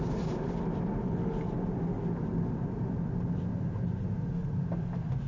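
Steady road and tyre noise heard inside a Tesla Model 3's cabin as the car slows from about 50 km/h toward a stop at a red light, a low hum that eases slightly near the end.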